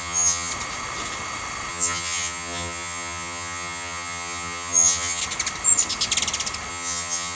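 Hummingbirds giving sharp, high chips and rapid chattering trills in several short bursts, the busiest run near the middle: the squeaky chase calls of hummingbirds dueling over a feeder. A steady high drone runs underneath.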